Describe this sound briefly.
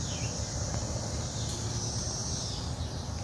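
Outdoor ambience.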